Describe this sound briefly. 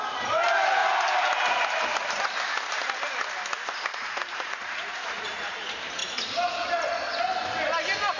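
Basketball dribbled on a hardwood gym floor during a game, with players' and spectators' voices calling out in an echoing sports hall.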